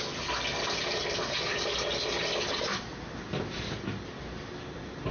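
Water poured from a plastic jug into an aluminium pressure cooker of mutton curry, splashing into the liquid for about three seconds as water is added before pressure-cooking. A few light knocks follow, then a louder clunk near the end.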